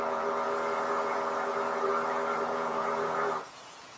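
A faint steady hum with many evenly spaced overtones that cuts off suddenly about three and a half seconds in.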